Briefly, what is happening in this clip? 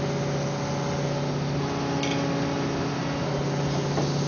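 Excavator's diesel engine running steadily, with the hydraulics' tones stepping up and down as the bucket and thumb are moved in small increments.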